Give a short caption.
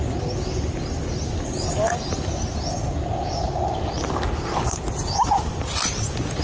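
Outdoor ambience.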